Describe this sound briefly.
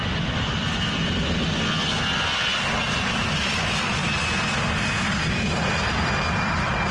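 Airbus A320's twin jet engines at takeoff thrust during the takeoff roll. A high whine slides down in pitch as the airliner passes, a deep rumble builds behind it, and the whole sound fades steadily as it heads away and lifts off.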